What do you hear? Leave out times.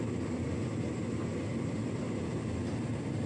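Hotpoint Ultima S-line tumble dryer running early in a Turbo Dry cycle: a steady, even rumble of the motor and the drum turning a load of clothes.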